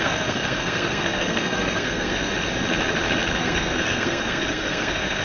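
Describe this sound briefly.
Bell helicopter's engine and rotor running steadily while it taxis low over the tarmac, a constant drone with a steady high whine.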